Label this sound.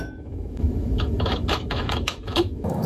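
glass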